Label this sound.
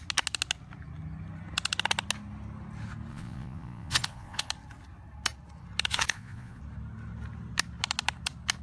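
toy excavator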